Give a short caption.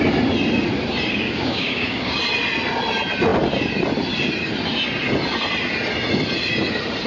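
Double-stack intermodal container cars of a freight train rolling past, a steady rumble with wheels clicking over the rails. Wavering high-pitched wheel squeal runs throughout.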